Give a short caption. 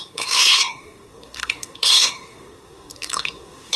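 A metal spoon stirring and scraping against the inside of a bowl, dissolving gelatin in a small amount of warm liquid.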